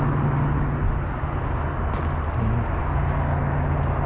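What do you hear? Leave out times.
Kenworth W900 semi truck's diesel engine idling.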